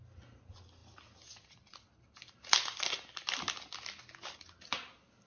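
Small clear plastic bag crinkling as it is handled to get brass SMA adapters out. The crackles come in a dense flurry about two and a half seconds in, with a sharp click about four and a half seconds in.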